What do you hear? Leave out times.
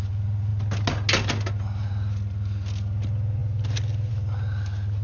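Scrap being shifted around in a pickup truck bed: metal frames, a ladder and a fan knocking and scraping against each other.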